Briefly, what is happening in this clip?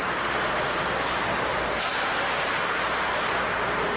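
Ice hockey rink noise during play: a steady, loud hiss of skates on the ice and arena din, with a few faint knocks of sticks or puck.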